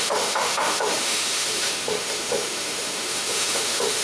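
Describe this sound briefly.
Turkey sizzling in a frying pan as it browns, stirred with a utensil.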